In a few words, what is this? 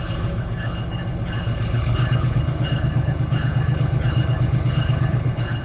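diesel locomotive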